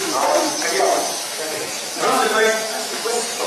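People talking, with faint, short, high bird chirps over the voices.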